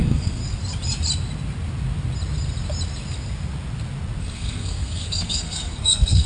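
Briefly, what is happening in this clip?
Low rumble of wind on the microphone.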